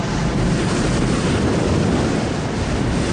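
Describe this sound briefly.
Sea waves washing onto a shore, with wind buffeting the microphone.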